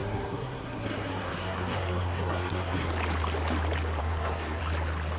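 Shallow sea water lapping and splashing around bare feet wading over a pebbly black-sand shore, with a steady low hum underneath.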